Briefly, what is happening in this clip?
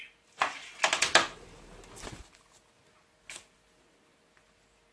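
An Indian ringneck parrot bathing on a wet plastic tray: bursts of wing flapping and splashing.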